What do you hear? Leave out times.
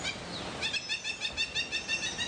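Birds chirping.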